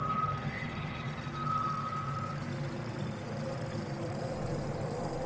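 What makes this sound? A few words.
soundscape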